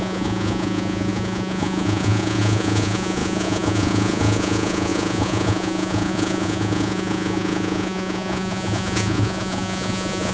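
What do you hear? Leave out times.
Honda walk-behind lawn mower engine running steadily at a constant speed while the mower cuts through fallen leaves and grass.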